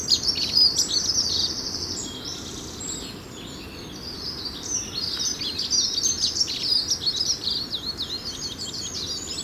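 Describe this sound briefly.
Small songbirds singing.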